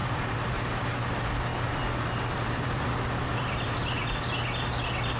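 Songbirds singing outdoors over a steady background hiss and a low hum. A rapid high trill is held for about a second and a half near the start. About halfway through comes a quick run of high notes that jump up and down in pitch.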